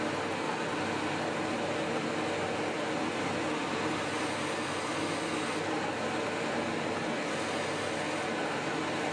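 Drill press running with a Forstner bit boring a shallow round recess into wood, with the dust-extraction hose at the bit sucking steadily; a loud, even noise with a low hum.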